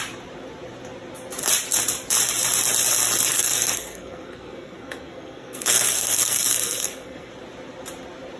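Electric arc welding: steel chain links being tack-welded to a steel sheet, heard as two spells of crackling arc with a low hum beneath. The first starts with a short strike and runs about two seconds, and the second, about a second long, comes around the middle.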